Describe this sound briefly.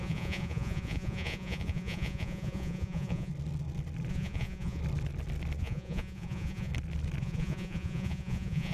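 Wind buffeting a bike-mounted camera's microphone on a fast bicycle descent.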